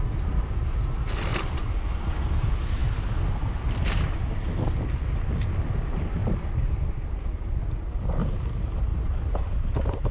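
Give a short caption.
Wind buffeting the microphone of a camera on a moving bicycle, with the rumble of tyres on cobblestones: a steady low rumble broken by a few sharp clicks and rattles.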